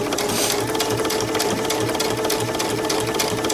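Electric sewing machine stitching steadily at a fast, even pace through cork fabric and zipper tape: a rapid regular ticking of the needle over a constant motor hum.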